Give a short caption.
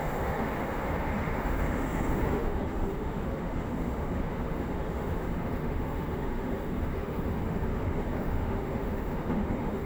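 JR Hokkaido 733 series electric multiple unit running at speed, heard from inside the car: a steady rumble of wheels on rail.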